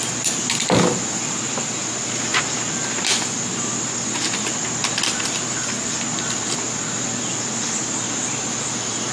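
Scattered sharp clicks and taps, a second or more apart, the loudest about half a second in, over a faint steady high-pitched tone.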